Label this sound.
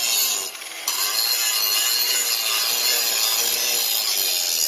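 angle grinder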